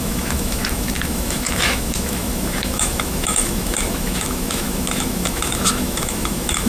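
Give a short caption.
A spatula pushing thick crème anglaise through a stainless steel mesh sieve: irregular scraping and light clicking on the wire mesh.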